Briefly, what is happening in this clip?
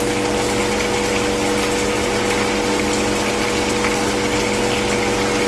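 Steady mechanical hum with a few constant tones, under the even hiss and faint crackle of onions frying in a pan on the hob.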